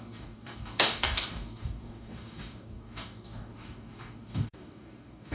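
Scattered light taps and clicks over a steady low hum, with one sharper click about half a second in. The hum cuts off suddenly near the end, followed by a dull thump.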